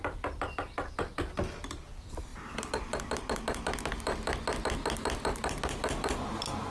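A spoon stirring liquid plastisol in a glass measuring cup, clinking against the glass in quick strokes of about four to five a second. The strokes grow louder about two seconds in and stop shortly before the end. This is mixing a drop of colourant into the plastic.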